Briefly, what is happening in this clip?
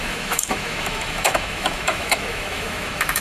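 Small, sharp plastic clicks and taps, spread irregularly, as the clear drop-in bobbin cover of a Brother sewing machine is unclipped and lifted off and the plastic bobbin is handled over the bobbin case.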